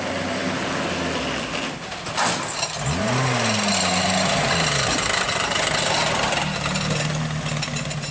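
Rally car engine revving sharply up and back down about two and a half seconds in, then running at steady revs, over a constant noisy wash.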